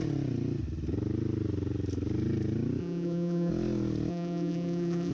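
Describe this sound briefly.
Sport quad (ATV) engine riding under changing throttle, its pitch rising and falling again and again.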